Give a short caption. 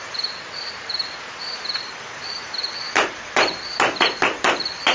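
High, steady insect chirping, crickets, over a faint hiss.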